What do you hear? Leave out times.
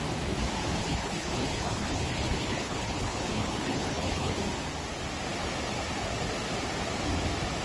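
Wave pool waves rushing in and washing over the shallow pool edge: a steady rush of water with a few brief louder splashes.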